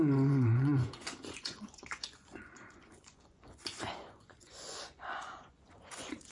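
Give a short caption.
Close-miked eating: noodles slurped and chewed and dumplings bitten, with many short wet mouth noises.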